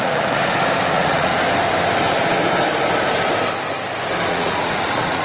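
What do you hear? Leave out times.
Class 150 Sprinter diesel multiple unit running past at close range.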